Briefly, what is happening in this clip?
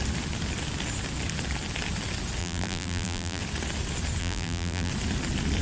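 Steady rain falling on a gravel path and into a puddle, with scattered individual drops ticking clearly over an even hiss and a low rumble underneath.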